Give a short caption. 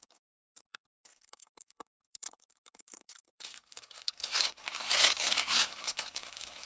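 Handling sounds of an epoxy glue-up: faint scraping and ticks of a wooden stick spreading epoxy.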